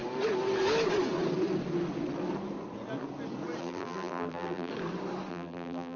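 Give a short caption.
Racing jet ski (runabout personal watercraft) engines running hard, their pitch rising and falling repeatedly as the riders accelerate and ease off.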